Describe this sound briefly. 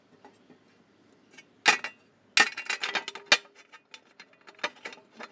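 Scattered metallic clicks and clinks of bolts being started by hand into clip-on nuts on an aluminum A-arm guard, in irregular clusters, some knocks ringing briefly off the plate.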